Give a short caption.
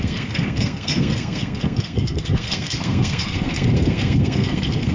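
Clydesdale horses working a horse-drawn hay stacker: hooves and the rig's rattles over a continuous low rumble of wind on the microphone, with a few sharp knocks.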